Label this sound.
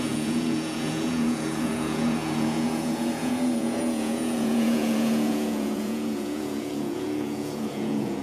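tractor engine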